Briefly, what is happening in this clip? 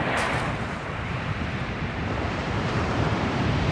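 Rough surf breaking and washing up a shingle beach, with wind buffeting the microphone.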